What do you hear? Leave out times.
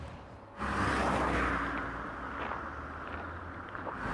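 Two rushing whooshes of noise over a low rumble.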